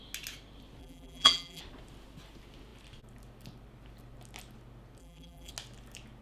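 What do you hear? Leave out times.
Metal spoons clinking and scraping against glass as a salad is stirred in a glass bowl and scooped into a stemmed glass cup: irregular sharp clinks, a few of them loud, with soft scrapes in between.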